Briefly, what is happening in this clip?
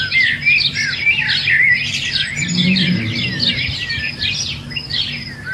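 Many small birds chirping and twittering continuously.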